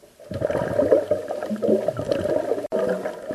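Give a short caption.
Underwater recording of a diver's exhaled air bubbles gurgling in long bursts.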